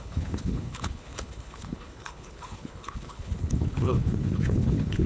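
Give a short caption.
Eating raw young kapok fruit close to the microphone: crisp snapping clicks of the pods being broken and bitten.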